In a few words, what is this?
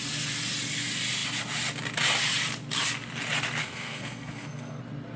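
air conditioner casing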